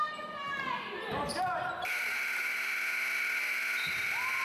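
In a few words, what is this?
scoreboard horn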